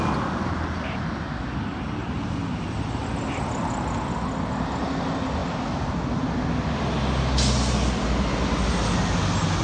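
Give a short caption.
Fire engine's diesel engine running as the truck drives along a road among passing traffic.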